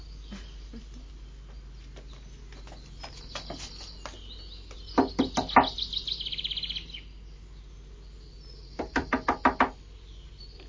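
Knocking on a wooden front door: two bouts of quick raps, one about five seconds in and another about nine seconds in. Birds chirp in the background.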